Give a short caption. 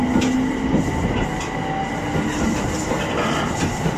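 Electric local train accelerating to about 110 km/h, heard from inside the carriage.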